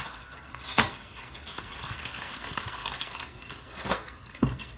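A kitchen utensil clinking and scraping in a plastic mixing bowl as egg, oil and water are stirred: a sharp clink at the start, the loudest about a second in, a scraping rustle for a few seconds, then two more clinks near the end.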